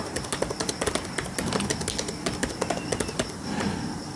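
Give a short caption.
Typing on a laptop keyboard: light key clicks in quick, uneven runs, with short pauses between them.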